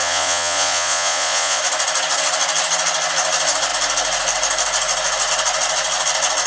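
Electric domestic sewing machine stitching fabric at a steady speed, the needle working in a fast, even rhythm without pause.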